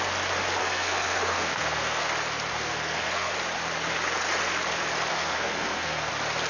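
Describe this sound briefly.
Loud, steady rush of a fast-flowing rocky creek, its white water hissing and swelling now and then.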